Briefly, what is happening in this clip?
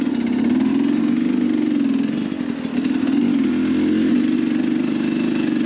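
Sherco 300 SE Factory two-stroke enduro engine revving up and down with the throttle.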